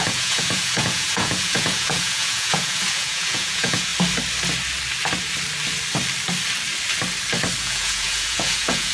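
Ground beef sizzling as it browns in a nonstick skillet, with a wooden spatula scraping and tapping against the pan about twice a second as it breaks up and stirs the meat.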